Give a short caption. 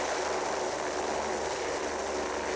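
Kawasaki BK117C-2 helicopter running at lift-off power: twin turboshaft engines with a steady whine over the rotor noise as it lifts from the pad and climbs away.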